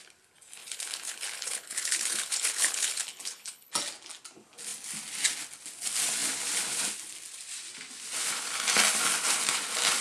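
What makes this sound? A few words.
bubble wrap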